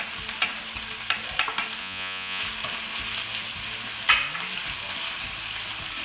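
Macaroni and grated carrot sizzling in butter in a nonstick frying pan, stirred with a spatula that taps and scrapes against the pan. There are several light knocks in the first two seconds and a louder one about four seconds in.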